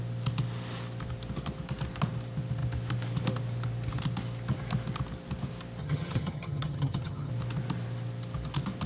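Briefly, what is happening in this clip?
Computer keyboard being typed on: quick, irregular keystrokes throughout, faint, over a steady low hum.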